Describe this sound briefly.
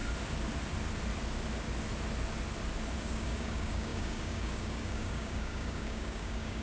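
Steady hiss of heavy rain with wind buffeting the microphone, a constant low rumble underneath.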